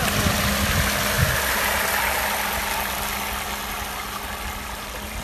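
Navicraft Adrenaline RC offshore boat running at speed: a steady tone from its 8S brushless motor over the rush of water and spray, slowly fading as it moves away.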